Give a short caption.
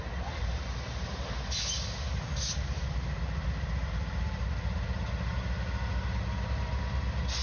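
Two Norfolk Southern diesel locomotives moving slowly past, their engines giving a steady low rumble.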